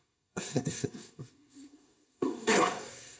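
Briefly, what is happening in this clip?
Wooden Jenga blocks clacking and clattering against each other as a baby handles and drops them, in several separate bursts of knocks.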